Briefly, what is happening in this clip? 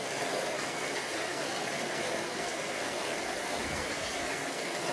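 Steady rain falling, an even continuous hiss with no pauses.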